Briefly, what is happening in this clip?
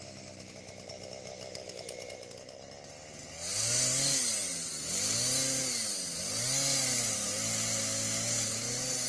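Jonsered CS2234S two-stroke chainsaw revving up and dropping back again and again as it cuts spruce branches.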